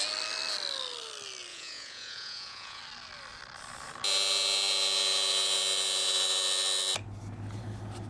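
Cordless angle grinder with a sanding disc working a teak rail. It is then released and spins down, its whine falling in pitch over about three seconds. Midway a louder steady whine starts and cuts off abruptly about three seconds later, the grinder run again free.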